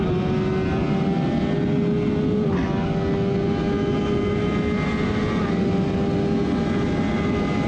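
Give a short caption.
BMW S1000RR's inline-four engine pulling hard at full throttle.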